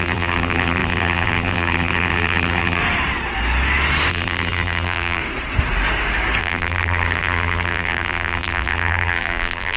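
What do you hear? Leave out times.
Heavy dump truck's diesel engine running steadily as the loaded truck crosses shallow river water, its low hum shifting in level now and then.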